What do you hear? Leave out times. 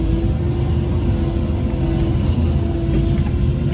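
Cat 312E excavator running steadily, heard from the cab: a constant whine over the low rumble of the engine as the boom and felling head are worked.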